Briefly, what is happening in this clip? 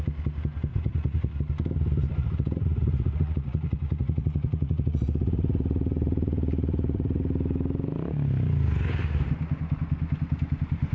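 Yamaha Vixion's single-cylinder 150 cc four-stroke engine breathing through an F2Racing CL.LONG stainless slip-on silencer, with a deep, round bass note.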